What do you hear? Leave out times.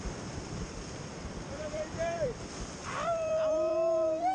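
Whitewater rapid rushing loudly around a raft.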